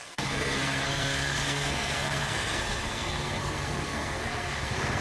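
A steady engine hum with a rush of noise, starting abruptly under half a second in after a short quiet stretch.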